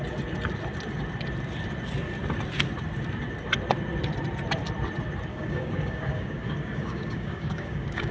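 A dog nosing at and eating food off the ground: a few faint, scattered clicks over a steady low background noise.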